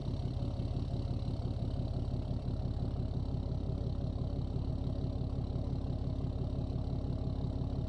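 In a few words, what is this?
diesel engine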